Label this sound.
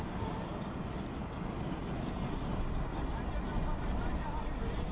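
car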